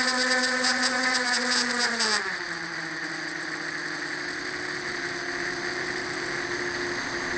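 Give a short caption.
Racing quadcopter's brushless motors and propellers whining, heard close from the onboard camera.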